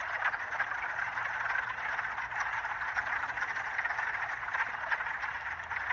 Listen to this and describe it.
Soundscapes > Nature
Frog chorussing in Ontario, Canada in pond April. Most of the noise is made by Wood Frogs (Lithobates sylvaticus or Rana sylvatica) but there are a few Spring Peepers also. When this recording was made (mid April) the Wood Frogs have come out of hibernation, and the males are swimming around the pond and calling for females.
Ontario, wood-frogs, frogs, spring, Field-recording, chorus, binaural, pond